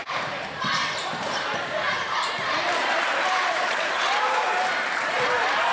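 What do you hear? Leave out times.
Gym game sound: a basketball dribbling on the court under a crowd of overlapping voices and shouts in a large hall.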